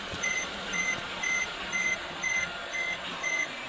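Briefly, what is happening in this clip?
Inside a Mercedes-Benz W212 E350's cabin: a few clicks and knocks.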